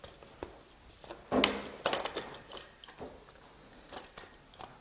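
Handling noise from paint-sprayer parts being handled: scattered light clicks and knocks, the loudest about one and a half seconds in.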